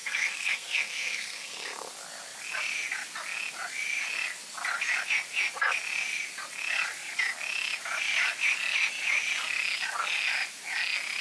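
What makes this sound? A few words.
frog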